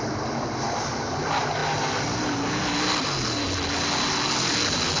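Several dirt-track race cars' engines running hard around a dirt oval, their pitch rising and falling as they go through the turns. The sound gets fuller from about one and a half seconds in.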